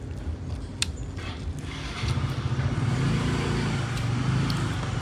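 A motor vehicle's engine running, coming up loud about two seconds in and then holding steady. A single sharp click about a second in.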